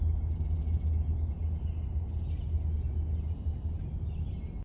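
Low steady hum with faint high bird-like chirps and a short trill near the end, cutting off abruptly just before the end.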